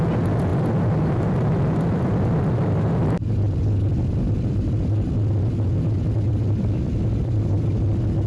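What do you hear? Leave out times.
Loud, steady rumble of a vehicle in motion, with a low drone.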